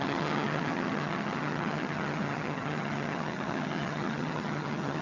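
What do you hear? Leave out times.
Steady street traffic noise: an even rush of passing cars and tyres with no distinct events standing out.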